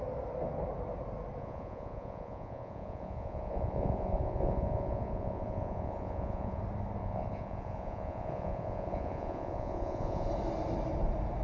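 Steady rumble of traffic crossing a concrete highway bridge, swelling and easing as vehicles pass.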